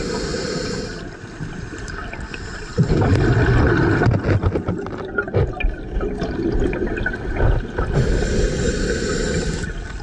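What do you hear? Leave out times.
Scuba diver breathing through a regulator underwater: a brief hiss on each inhale.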